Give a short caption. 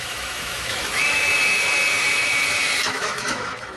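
Cordless drill boring a marked hole through a steel electrical panel cover.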